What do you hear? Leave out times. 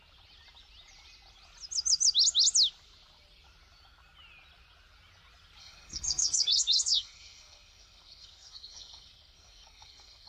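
Chestnut-sided warbler singing.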